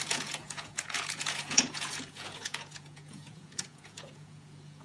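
Handling noises: a run of clicks and rustles, the loudest a sharp click just under two seconds in, thinning to a few scattered ticks, over a steady low hum.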